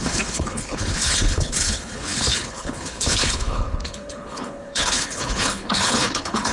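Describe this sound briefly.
Handling noise from climbing on a shingled roof and its wooden roof ladder: irregular footsteps and knocks, with light metallic clinks from slotted angle iron being carried and a jacket rustling against the microphone.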